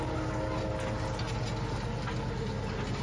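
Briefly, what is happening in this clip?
Miniature zoo train running: a steady low rumble with a few short clicks and knocks.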